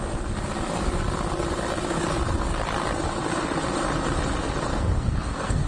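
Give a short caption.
Helicopter in flight, a loud steady drone of rotor and engine.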